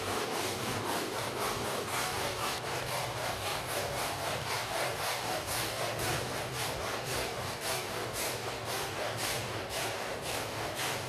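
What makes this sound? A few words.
scrub brush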